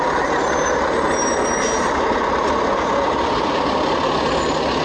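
A ladder fire truck's diesel engine running steadily as the truck rolls slowly past at close range.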